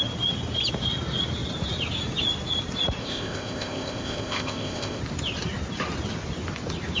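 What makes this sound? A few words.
bird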